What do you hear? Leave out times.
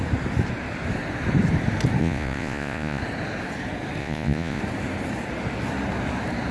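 City street ambience in falling snow: a steady hum of road traffic.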